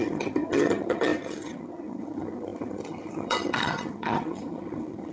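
A few knocks and clatters of a food processor's plastic bowl, lid and blade being handled, two close together about a second in and a cluster more near the middle.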